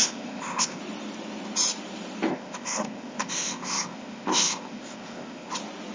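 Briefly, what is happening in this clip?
Marker pen drawing on paper: a run of short, irregular scratchy strokes as lines and boxes are drawn, with some strokes longer than others.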